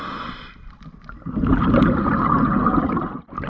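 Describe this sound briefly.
Scuba regulator breathing underwater.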